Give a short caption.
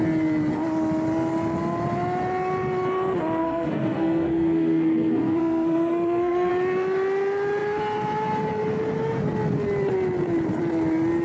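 Yamaha R6 600cc inline-four racing motorcycle engine at racing speed. Its note climbs and falls with the throttle through the corners and jumps suddenly at the gear changes, over steady wind rush.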